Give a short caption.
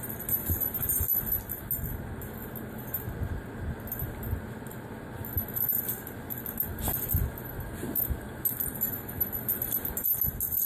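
Dog collar tags jingling in irregular spurts as a miniature poodle and a jackabee (Jack Russell–beagle cross) wrestle, with scattered soft thumps from the bedding over a steady low hum.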